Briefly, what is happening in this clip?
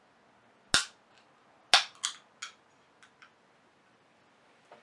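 Aluminium can of carbonated ginger beer being opened.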